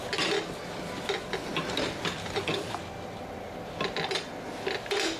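Metal clinks, knocks and rattles from a Dillon 1100 reloading press as its toolhead is gripped and shifted on the frame, a dozen or so sharp clicks scattered through.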